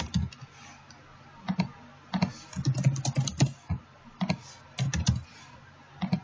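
Typing on a computer keyboard: quick runs of keystrokes in short bursts with brief pauses between them.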